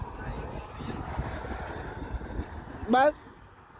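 A low, uneven rumble, then about three seconds in a short, loud cry that rises sharply in pitch: a person's voice.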